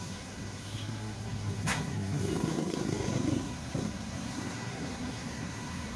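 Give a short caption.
Steady low hum of motor-vehicle traffic.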